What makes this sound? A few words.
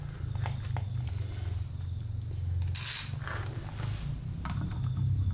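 ratchet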